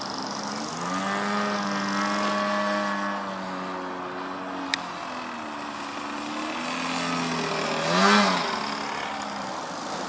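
3W 56iB2 twin-cylinder two-stroke petrol engine and propeller of a large radio-control aerobatic plane in flight, the note rising and falling as the throttle changes. About seven and a half seconds in it swells to its loudest with a quick rise and fall in pitch.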